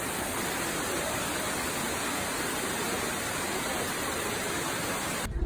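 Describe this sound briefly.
Steady rushing roar of a waterfall pouring over rocks into a pool.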